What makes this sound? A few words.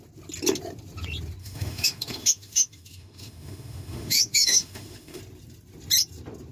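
lovebird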